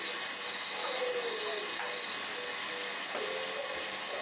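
Steady high-pitched hiss of a night insect chorus, with a couple of faint ticks about two seconds in and again near three and a half seconds.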